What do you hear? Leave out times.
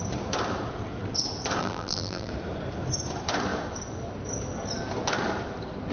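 Squash rally.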